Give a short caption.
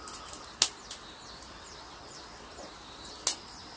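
Birds chirping faintly.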